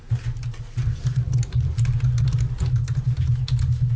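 Typing on a computer keyboard: a quick, steady run of key clicks.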